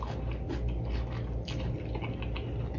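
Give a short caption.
Wet, close-miked chewing of a big mouthful of smash burger, with many small mouth clicks and smacks.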